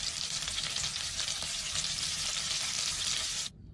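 Whole skinned bats frying in hot oil in a pan: steady sizzling with fine crackles, which stops abruptly shortly before the end.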